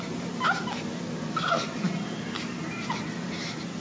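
Young baby making short, high-pitched squeaks and coos: two louder ones about a second apart in the first half, a fainter one later, over a faint low hum.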